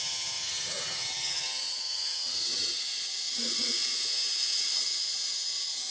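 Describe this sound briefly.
Custom Eikon two-coil tattoo machine set up as a liner, running with a steady electric buzz as its electromagnets snap the armature bar against the contact screw.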